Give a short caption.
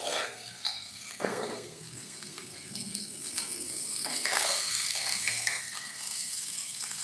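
Metal spatula scraping and clanking against an aluminium wok as pieces of frog are stir-fried, with oil sizzling underneath.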